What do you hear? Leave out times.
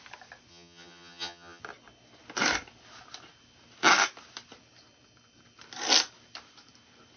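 A full face dive mask and its rubber head straps being handled and pulled on over the head.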